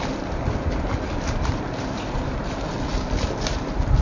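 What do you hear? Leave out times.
Clear plastic wrapping crinkling and rustling as it is handled and pulled off a small glass cup, with scattered sharp crackles and clicks.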